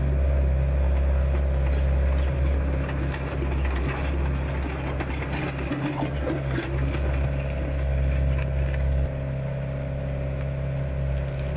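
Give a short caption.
Compact excavator's diesel engine running steadily while it digs.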